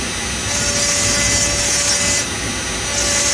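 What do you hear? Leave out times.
High-speed engraving drill grinding into a crystal glass block with a burr.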